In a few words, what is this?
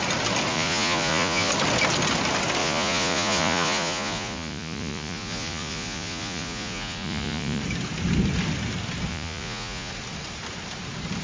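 thunderstorm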